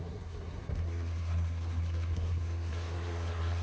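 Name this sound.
boat motor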